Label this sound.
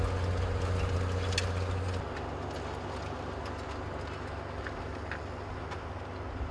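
tractor engine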